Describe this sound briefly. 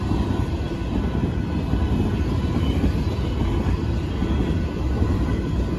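Freight grain train of loaded covered hopper cars rolling past at a road crossing: steady, loud noise of steel wheels running over the rails.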